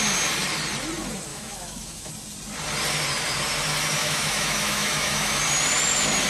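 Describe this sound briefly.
Electric spring-cable drain-cleaning drum machine running, its motor whining steadily as it spins the cable down a clogged floor drain.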